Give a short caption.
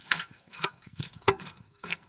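A bucketful of microbial liquid poured into a barrel of fermenting fish mash.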